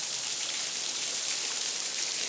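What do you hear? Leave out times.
Steady rain falling on wet paving, an even hiss that does not change.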